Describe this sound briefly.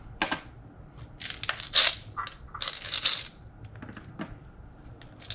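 Small plastic pots of glitter, beads and sequins being clicked open, tapped and shaken out onto slime in a glass dish: a scattered run of sharp clicks and taps.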